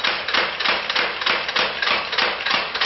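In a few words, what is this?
power hammer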